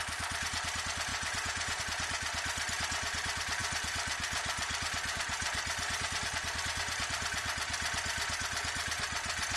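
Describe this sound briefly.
Small portable generator engine running on HHO (hydrogen-oxygen gas from an electrolyzer), steady but not running well: it is in a very lean condition.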